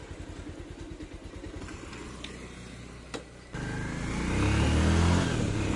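Motorcycle engine idling with an even low pulse. About three and a half seconds in it turns louder as the bike rides off, the engine pitch rising under acceleration and then holding steady.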